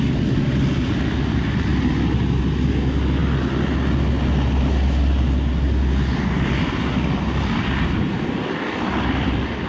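Lockheed C-130H Hercules turboprops running as the aircraft rolls along the runway: four Allison T56 engines and propellers give a loud, steady drone. The deepest part of the drone thins out about two-thirds of the way through.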